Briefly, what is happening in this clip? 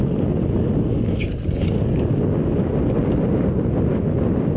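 Mountain bike being ridden on dirt singletrack: wind buffeting the microphone over the rumble of tyres and rattle of the bike.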